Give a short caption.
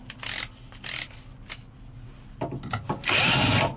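Cordless drill with a quarter-inch nut driver running in short bursts, backing out screws.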